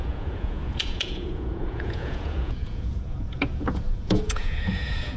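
A few sharp clicks and knocks from engine parts being handled, over a low steady hum; two clicks come close together about half a second in, and softer knocks follow near the end.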